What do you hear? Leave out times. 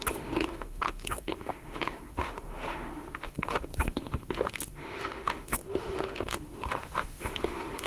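Close-miked chewing of stracciatella pudding: soft, wet mouth sounds with small crunches from the chocolate flakes, heard as an irregular string of crackles and clicks.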